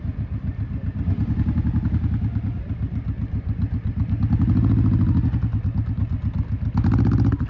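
Honda Shadow V-twin cruiser engine running at low speed as the bike creeps forward at walking pace, with a steady rapid beat of firing pulses. The engine swells in level twice, once around the middle and once briefly about six and a half seconds in.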